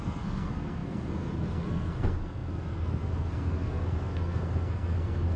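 Steady low rumble of outdoor background noise, with a couple of faint ticks.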